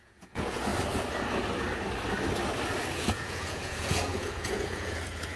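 Steady outdoor background noise, a hiss over a low hum, setting in just under half a second in, with two short knocks in the middle as fish are laid in the ice box.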